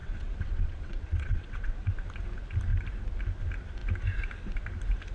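Wind buffeting and irregular low thumps on the microphone of a pole-held camera carried by a runner, the jolts of his running stride.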